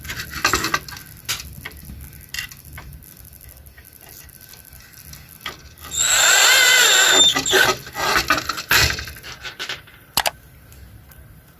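Plastic housing of a gas heater's control-board kit being closed up and screwed shut: scattered clicks and rubbing, a loud wavering squeal lasting about a second and a half near the middle, then a few sharp knocks.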